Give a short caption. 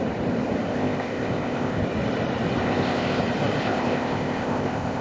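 Surf breaking on a sandy beach, a steady rumble and hiss of waves.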